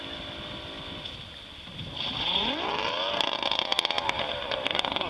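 Outboard motor on a panga running fast, then revving up sharply about one and a half seconds in and slowly winding down as the boat is driven up onto the beach. A rapid clatter over the last two seconds is the propeller churning through the shallows and sand, which can't be good for the prop.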